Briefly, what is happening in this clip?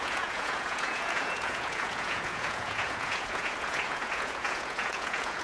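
Audience applauding steadily and warmly, with scattered voices calling out and whooping above the clapping.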